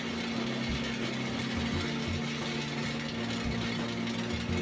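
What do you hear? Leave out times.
Electrogas welding arc burning steadily on a vertical steel seam: a continuous, dense crackling hiss over a constant low electrical hum from the welding equipment.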